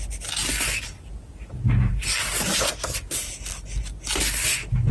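A paper page of a coloring book being turned by hand: a few short, faint rustles and swishes of paper.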